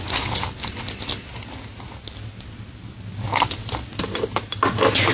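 Soft handling noise of small jewelry pieces: scattered light clicks and rustles as metal ball chains and charms are moved, with a quiet gap in the middle and the clicking picking up again near the end.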